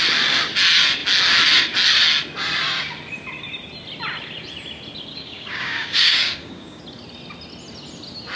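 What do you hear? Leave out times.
Eurasian jay giving harsh, rasping screeches in bouts.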